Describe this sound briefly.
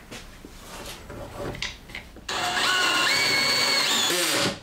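Cordless drill-driver driving a screw through a pocket hole into a wooden spacer block. A few light knocks come first.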